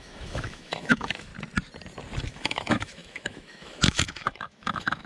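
Footsteps crunching through dry fallen leaves and brush, with twigs snapping and branches scraping past, in an irregular run of short crackles.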